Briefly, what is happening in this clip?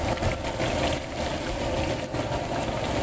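Batter-coated fish and shrimp deep-frying in a wide wok of hot oil: a steady sizzling and bubbling.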